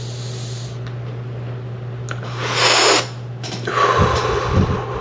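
A person's breathing while taking and blowing a vape hit: a short, sharp rush of breath about two and a half seconds in, the loudest sound, then a longer, softer breath about a second later. A steady low hum and hiss sit underneath.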